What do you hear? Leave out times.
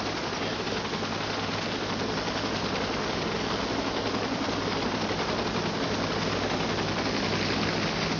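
Helicopter in flight: a steady drone with the rapid chop of the rotor blades, growing slowly louder.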